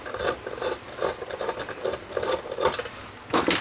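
Screwdriver turning screws out of the sheet-metal housing of an emergency light fixture, a repeated scraping rasp about three times a second, followed by two sharp knocks near the end.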